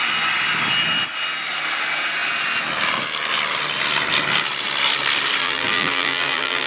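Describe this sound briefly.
Piston-engined vintage propeller trainer, a Miles Magister, droning as it flies a close pass.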